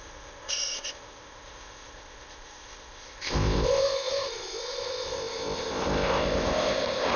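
Kopis 1 FPV quadcopter's brushless motors spinning up suddenly about three and a half seconds in, then a steady high whine that wavers in pitch at first as the quad lifts off and flies low. A short faint beep sounds about a second in.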